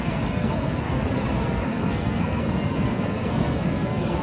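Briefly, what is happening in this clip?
Ocean surf: a steady, low roar of waves breaking offshore, swelling slightly now and then, with shallow water washing over the sand and around the rocks.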